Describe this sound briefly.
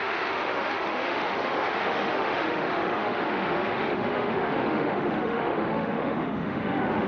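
Steady, loud jet noise from a formation of seven Aermacchi MB-339 jet trainers flying past overhead.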